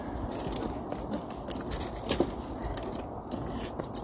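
Scattered clicks, scrapes and crunches of a tree climber working on the trunk in steel climbing spurs while handling his rope lanyard and its hardware. One sharper crack comes a little past halfway.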